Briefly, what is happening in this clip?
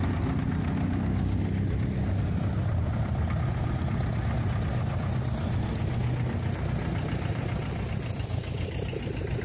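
Vintage farm tractors driving slowly past one after another, their diesel engines running with a knocking beat.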